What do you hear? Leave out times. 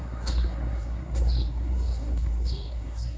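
A small bird chirping over and over in short, evenly repeated notes.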